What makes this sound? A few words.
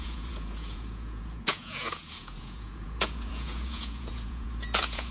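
palm chisel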